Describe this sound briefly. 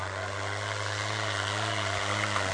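Diesel tractor engines held at full throttle and labouring under heavy load in a tractor tug-of-war, a deep steady drone whose pitch wavers slightly.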